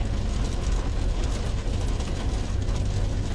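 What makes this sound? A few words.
rain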